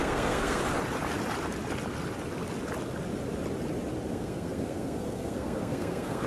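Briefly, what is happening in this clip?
Sea waves washing in slow surges, with wind buffeting the microphone.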